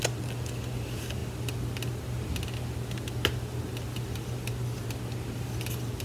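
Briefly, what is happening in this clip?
Scattered faint clicks and rustles of a puzzle cube's plastic packaging being worked open by hand.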